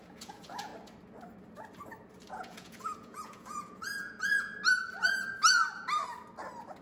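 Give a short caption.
Four-week-old Australian Labradoodle puppies whimpering and yipping in short, squeaky, high cries that come in clusters, with a few quieter clicks between them.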